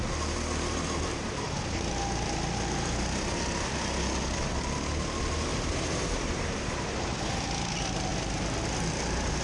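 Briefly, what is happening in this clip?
Go-kart engine heard onboard at racing speed, its pitch rising as it accelerates and falling off into the corners, over and over.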